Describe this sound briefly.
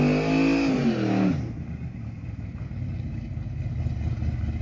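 Carbureted Chevy 350 small-block V8 with a big cam.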